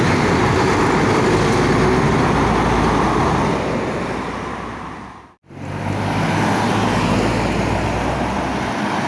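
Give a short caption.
Heavy lorries with diesel engines passing close by, amid road traffic noise. A livestock lorry goes by first.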